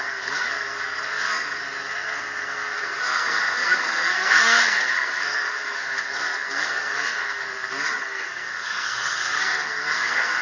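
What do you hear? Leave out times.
Ski-Doo MX Z 700 snowmobile's two-stroke twin idling.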